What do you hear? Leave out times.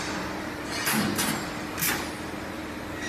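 Pneumatic spot welding machine cycling: about six short, sharp hisses and clacks of its air cylinders firing and venting, some in quick pairs, over a steady hum.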